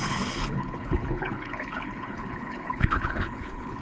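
Scuba regulator breathing underwater: a short hiss at the start, then bubbling and gurgling of exhaled air, with a brief louder burst of bubbles about three seconds in.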